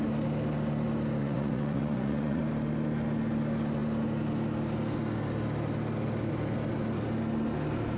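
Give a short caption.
Personal watercraft engine running at high, steady revs to pump water up the hose to a flyboard, with rushing water and spray underneath.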